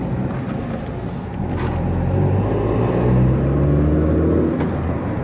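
Car engine and road rumble heard from inside the cabin while driving. About halfway through, the engine pitch rises as the car accelerates onto the road.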